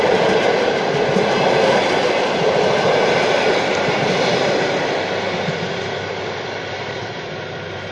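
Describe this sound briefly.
Passenger coaches of a diesel-hauled train rolling past on the rails, with the wheels clattering over rail joints.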